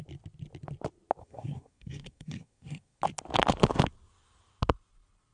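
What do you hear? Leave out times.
Long acrylic fingernails tapping and scratching on a crumpled beeswax food wrap held close to the microphone.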